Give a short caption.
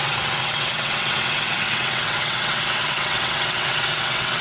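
Farmall tractor engine running steadily at a constant pitch under load, pulling a weight-transfer sled.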